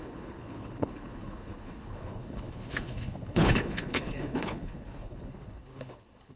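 A car's engine and road noise run steadily, then a loud crash about three and a half seconds in is followed by several sharp knocks and bangs over the next second: a vehicle collision.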